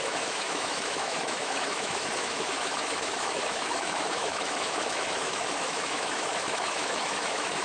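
Small rocky stream running over a low cascade: a steady, even splashing of water.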